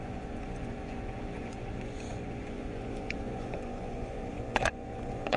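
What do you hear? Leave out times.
A 2.5-ton Ruud Achiever RP14 heat pump's outdoor unit running just after a defrost cycle, its condenser fan blowing off steam from the melted frost, with a steady hum of several tones. A few sharp knocks and short hissing bursts are heard over it.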